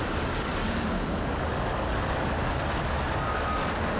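Scania R580 truck running while its tipping trailer is raised and a full load of horse manure slides off the bed: a steady heavy rumble.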